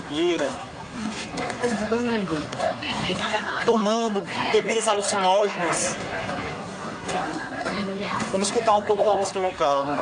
Flexeiras, Ceará, Brazil - Crazy tour guide presents the Flexeiras Beach
Crazy tour guide presents the Flexeiras Beach.